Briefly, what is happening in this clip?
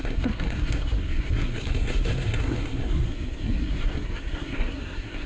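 Wind rushing over the camera microphone, with the rattling and knocking of a mountain bike riding fast over a rocky trail.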